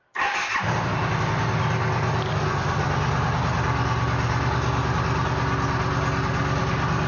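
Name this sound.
motorcycle engine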